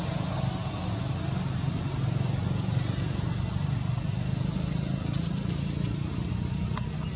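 Steady low drone of a distant engine, with an even hiss above it and one faint click near the end.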